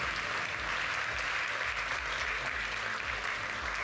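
Audience applauding, a steady, dense clapping that holds throughout.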